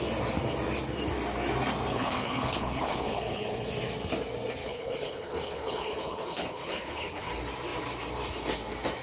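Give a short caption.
HO scale model streetcar running on its track: a small electric motor whirring with the wheels rubbing and clicking along the rails, many faint clicks over a steady hiss.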